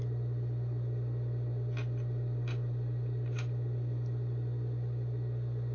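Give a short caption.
Steady low electric hum of an industrial sewing machine's motor running idle, with a handful of light metallic clicks as a bobbin and its bobbin case are handled.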